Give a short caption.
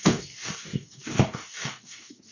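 Thin plastic bag rustling and crinkling as it is pulled off a cardboard box, in several long bursts, with a few low knocks from the box being handled on a tiled floor.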